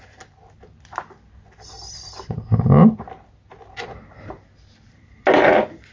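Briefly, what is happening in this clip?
Tools and small metal parts clicking, scraping and knocking as the intake manifold is worked off a scooter engine to get at the reed valve.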